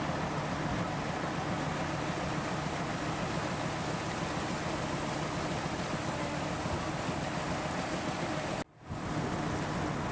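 Steady rushing of water and air from a vehicle driving through floodwater, with a low engine hum beneath. It cuts out for a moment about nine seconds in.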